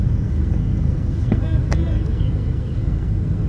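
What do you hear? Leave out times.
Cricket net practice: several sharp cracks of a bat hitting a leather ball.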